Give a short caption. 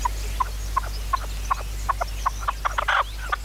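Red-legged partridges calling.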